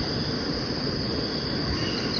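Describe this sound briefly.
Insects chirring with a steady, high-pitched, continuous tone over a faint low hiss.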